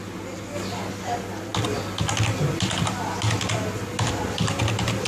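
Typing on a computer keyboard: after about a second and a half of quiet, a run of irregular keystroke clicks.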